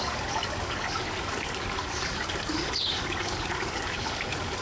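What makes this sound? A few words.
house sparrow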